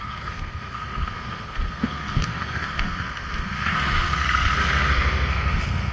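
Kawasaki KLR650's single-cylinder four-stroke engine running as the motorcycle rides slowly over a rough, muddy trail, with a few knocks from the ground. It gets louder about three and a half seconds in and eases off toward the end.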